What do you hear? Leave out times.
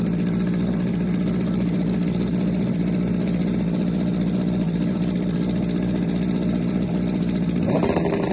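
Pro Street drag bike engine running loud and steady on the starting line.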